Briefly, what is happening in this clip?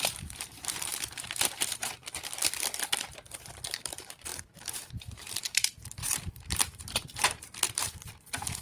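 Thin clear plastic packaging bags crinkling and rustling in irregular bursts as they are handled and pulled off plastic toy parts.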